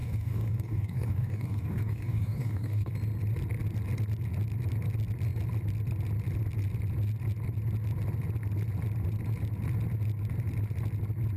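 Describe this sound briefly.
Loud, steady rumble of wind buffeting and rolling noise on the microphone of a camera riding along with a mountain bike during a race.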